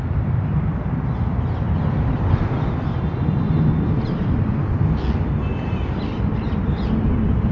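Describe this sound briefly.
Outdoor background of a steady low traffic rumble with scattered short bird calls.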